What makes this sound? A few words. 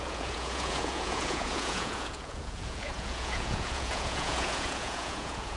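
wind and waves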